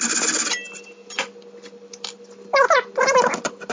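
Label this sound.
hand saw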